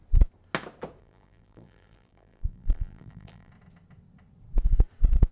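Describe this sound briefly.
Knocks and clunks of kitchen handling at an electric range and its oven.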